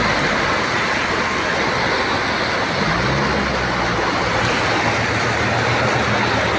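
Steady rushing of fast-flowing floodwater pouring across a road, with a vehicle's engine running low underneath.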